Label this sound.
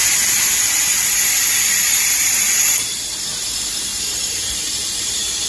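compressed air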